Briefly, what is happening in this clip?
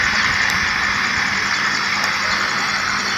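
Steady outdoor background noise: an even hiss with a faint steady low hum underneath and no distinct calls or knocks.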